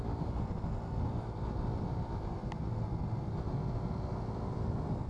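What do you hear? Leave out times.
Motorcycle engine running at road speed, heard from the rider's own bike, with wind rushing over the microphone.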